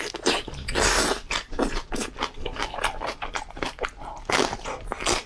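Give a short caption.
Close-miked chewing and biting of glazed roast chicken leg quarters, a dense, continuous run of wet smacks and crackly crunches.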